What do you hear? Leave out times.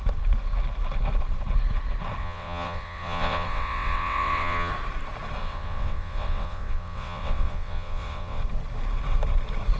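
Wind buffeting a bicycle-mounted camera's microphone while riding along a road, over a steady low rumble, swelling a few times.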